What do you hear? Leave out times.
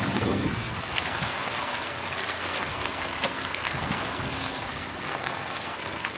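Street floodwater splashing and churning steadily as it is pushed through.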